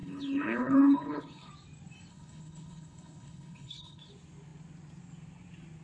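A goat bleating once: a loud, quavering call about a second and a half long.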